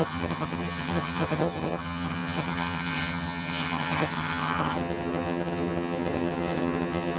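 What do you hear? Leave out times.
John Deere combine harvester running as it cuts wheat: a steady machine drone with irregular crackles and bumps.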